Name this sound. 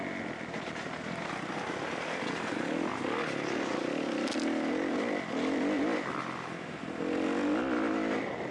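dirt bike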